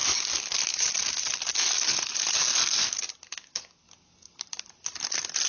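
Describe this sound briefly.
Unboxing noise. First come a handful of sharp cracks and tearing sounds as the cardboard box is opened.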